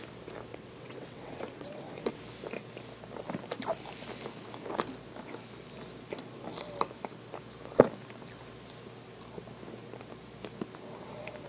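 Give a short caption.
Close-miked eating sounds of soft fruit pudding: wet mouth and chewing noises with scattered sharp clicks and taps.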